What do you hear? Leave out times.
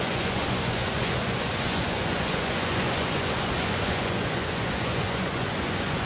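Heavy storm surf on Lake Superior during a winter storm.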